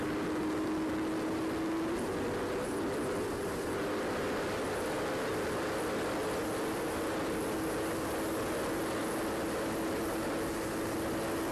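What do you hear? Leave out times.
Yamaha R1 sportbike's inline-four engine running at high revs under hard acceleration toward top speed, about 225 to 300 km/h, with heavy wind rush on the microphone.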